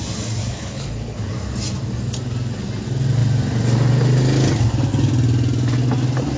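A motor vehicle's engine running with a steady low hum that swells to its loudest about three and a half to four and a half seconds in, then eases. A few light clicks come from the metal hood release lever assembly being handled.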